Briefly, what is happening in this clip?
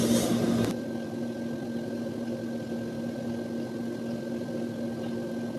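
Steady low background hum with a faint high tone held throughout.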